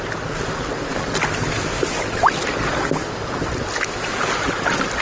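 Kayak paddling on a lake, heard faintly: small splashes and drips from the paddle blades, with short plinks that rise quickly in pitch, over a steady hiss of water and air.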